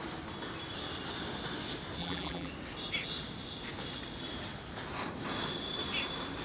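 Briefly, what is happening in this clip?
Freight train wagons rolling past, their wheels giving many short high-pitched squeals over a steady rolling rumble.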